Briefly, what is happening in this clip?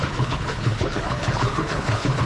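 Water churning and splashing right at the microphone as a pedal boat moves across the lake, a continuous dense clatter over a steady low hum.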